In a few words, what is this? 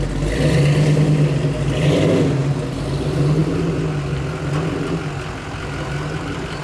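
car engine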